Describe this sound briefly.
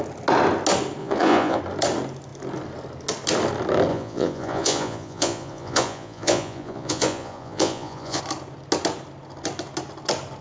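Two Flame-brand Beyblade spinning tops battling in a plastic stadium: a quick run of sharp clacks as they hit each other and the bowl, thinning to scattered clicks.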